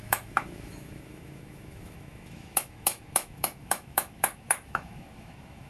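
Small hammer striking a thin steel rod laid on a wooden stump: short ringing metal blows about four a second. Three blows, a pause of about two seconds, then a run of about nine more.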